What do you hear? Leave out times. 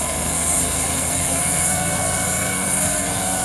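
Roboflail 1 remote-control slope mower running steadily under load as its flail cuts thick, dense grass, the engine note wavering slightly, with a few dull thumps along the way.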